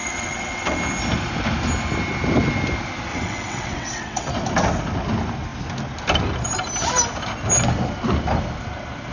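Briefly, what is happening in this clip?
Diesel engine of a Mack LR front-loader garbage truck running under load while its hydraulics work the McNeilus Curotto-Can arms.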